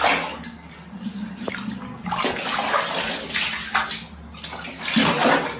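Water splashing and sloshing in a plastic tub as a kitten moves about in its bath, in irregular splashes of varying strength.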